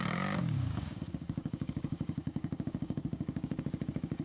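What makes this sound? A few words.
dirt bike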